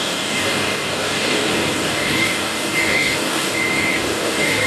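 Reversing beeper of an RC MAN 8x8 dump truck's sound module, beeping steadily a little faster than once a second while the truck backs up, over a steady engine sound.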